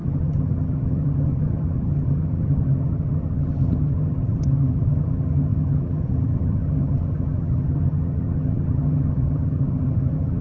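Cabin noise inside an Airbus A380 in flight: a steady low rumble of engines and airflow, heard from a window seat over the wing.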